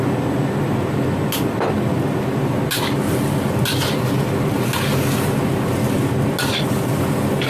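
Metal spatula scraping and knocking against a wok while squid and napa cabbage are stir-fried, with irregular strikes every second or so, over a steady low hum.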